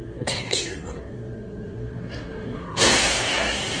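A young woman's breathy whisper. About three seconds in comes a sudden loud gasp that runs into breathy crying, muffled by her hand over her mouth: an overwhelmed reaction to good news.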